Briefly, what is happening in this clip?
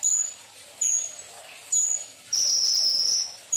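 A caged konin ('kolibri ninja') sunbird singing loudly: high-pitched chirps and short whistled notes in quick runs, broken by brief pauses.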